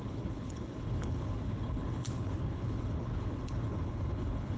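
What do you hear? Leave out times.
Occasional sharp small clicks and taps of metal repair tools on an iPhone X logic board as its shield is worked off, over a steady low hum and a faint high tone.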